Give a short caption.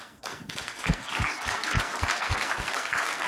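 Audience applauding in an auditorium.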